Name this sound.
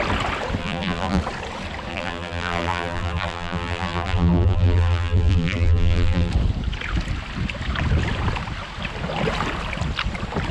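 wind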